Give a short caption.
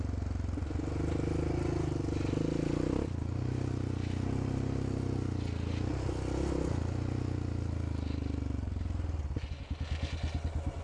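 Yamaha Raptor 700 ATV's single-cylinder four-stroke engine running under way on a dirt trail.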